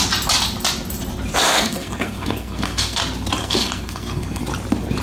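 One short hiss of an aerosol whipped-cream can sprayed, about one and a half seconds in, among quick wet licking and lip-smacking clicks from a dog eating the cream.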